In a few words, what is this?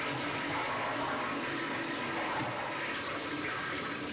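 rushing noise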